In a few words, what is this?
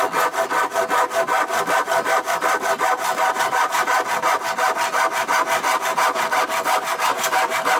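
hand saw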